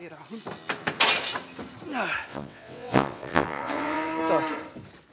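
Murnau-Werdenfelser cattle mooing, the clearest call a single long moo in the second half that rises and then sags in pitch. A sharp knock comes just before it.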